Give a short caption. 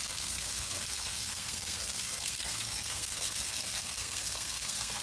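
Small stacked-rock garden-pond waterfall trickling and splashing steadily into the pond.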